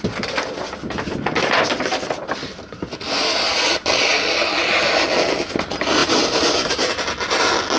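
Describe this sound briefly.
Sakai Takayuki laminated VG10 santoku blade slicing a curved cut through a hand-held sheet of printer paper: a dry hiss in several stretches of cutting.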